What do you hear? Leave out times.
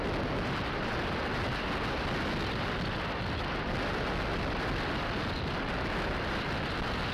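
Wind buffeting the camera microphone: a loud, steady rush with a low rumble.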